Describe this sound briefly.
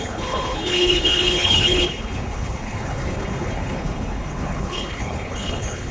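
Road traffic running steadily.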